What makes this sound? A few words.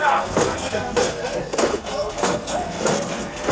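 mikoshi procession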